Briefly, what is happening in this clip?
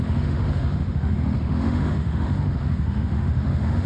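ATV engine running under load as it churns through deep muddy water.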